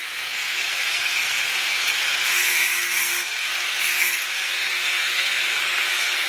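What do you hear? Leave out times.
Angle grinder with a cutting disc running and cutting into a sheet-metal battery case.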